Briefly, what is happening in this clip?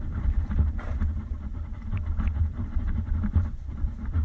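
Mountain bike descending a rocky dirt trail: steady low wind rumble on the microphone, with constant rattle and clatter as the tyres roll over loose stones and bumps.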